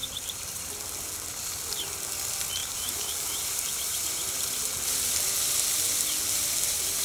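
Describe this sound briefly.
Hot oil in a propane turkey fryer sizzling as the turkey goes in, boiling over onto the burner and catching fire.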